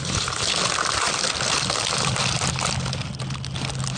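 Dry leaf litter and pine needles crinkling and crackling, with irregular small snaps, from movement close to the ground. A faint steady low hum runs underneath.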